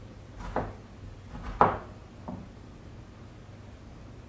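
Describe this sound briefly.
Kitchen knife slicing through tomato halves and knocking on a wooden cutting board: about six sharp knocks at irregular intervals.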